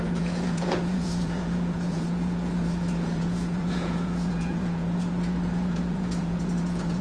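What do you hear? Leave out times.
A steady low hum at one unchanging pitch, with a few faint taps now and then.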